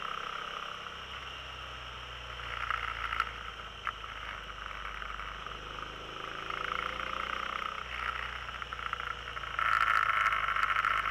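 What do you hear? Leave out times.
Can-Am Spyder's V-twin engine running under way, its pitch rising and falling with the throttle through the curves, under a steady rush of wind and road noise.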